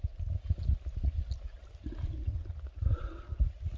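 Rain and wind on a handheld phone microphone while walking in a downpour: a faint watery hiss with many soft, irregular low thuds.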